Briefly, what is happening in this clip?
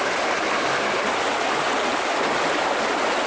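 Shallow stream flowing over rocks: a steady rush of running water.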